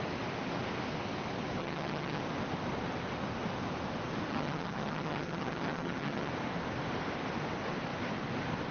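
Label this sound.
ocean waves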